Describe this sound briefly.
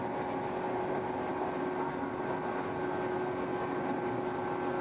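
Ainokaze Toyama Railway 413 series electric train running at a steady pace: an even rumble of wheels on rail under a steady whine from the traction motors.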